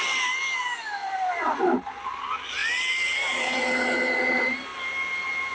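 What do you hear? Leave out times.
Stihl battery chainsaw starting at once and running at full speed with a high whine as it cuts into a block of wood.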